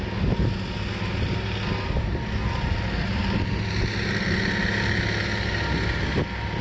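A vehicle engine running steadily at an even pitch, with a rushing hiss that swells and fades partway through.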